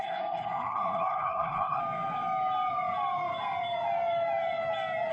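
Two sirens sounding together as a coronavirus awareness alert. One is a slow wail that rises about half a second in, holds, sinks after a few seconds and rises again near the end; under it runs a quicker, repeating falling sweep.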